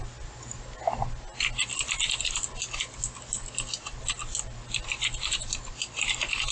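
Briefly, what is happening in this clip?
Computer keyboard typing.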